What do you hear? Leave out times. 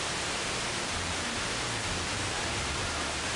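Steady hiss of static from an FM receiver tuned to 92.2 MHz. The long-distance Sporadic-E signal has faded into noise, and the station's programme is all but gone.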